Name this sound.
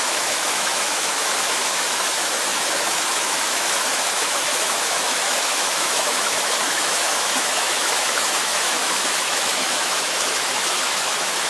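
creek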